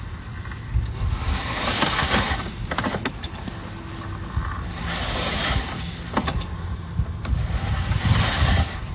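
Sewer inspection camera's push-rod cable being pulled back out of a drain line, scraping and rubbing along the pipe with a few sharp clicks and knocks.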